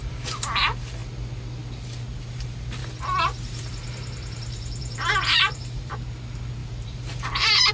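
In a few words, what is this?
animal call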